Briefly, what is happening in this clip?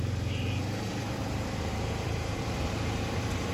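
Snowmobile engine idling with a rapid low throb.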